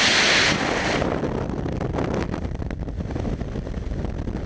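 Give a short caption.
Jump plane's engine and propwash at the open door, a steady low hum under the wind.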